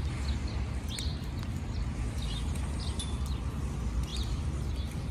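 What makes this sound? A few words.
footsteps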